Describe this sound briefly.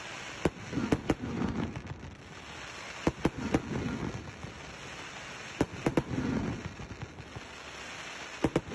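A 1.2-inch, 80-shot 'Golden Palm' fireworks cake firing.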